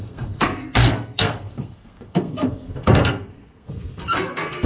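An irregular series of sharp metal clunks and knocks, about a dozen, from working the lever that swings the boat build's motorbike front wheel up.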